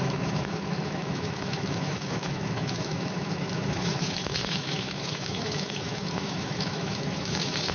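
Sliced onion sizzling in hot mustard oil in a kadai, with fine crackling; the sizzle starts suddenly as the onion pieces hit the oil and then runs steadily.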